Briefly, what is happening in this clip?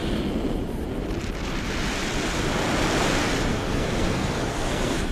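Wind buffeting a camera microphone in paragliding flight: a steady low rumble of rushing noise that swells in gusts several times.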